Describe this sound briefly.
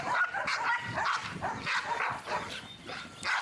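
Two protection-trained dogs barking rapidly and continuously, aggressive guard barking at a decoy in a bite suit closing in on them.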